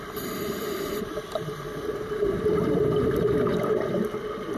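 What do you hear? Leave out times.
Scuba diver breathing through a regulator.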